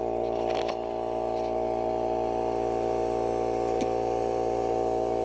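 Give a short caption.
Small portable electric air compressor running, a loud, steady motor sound with no break.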